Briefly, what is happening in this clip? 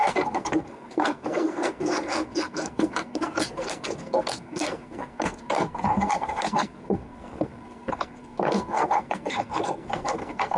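Wooden jigsaw puzzle pieces clicking and clattering against each other and the table as hands sort and slide them around.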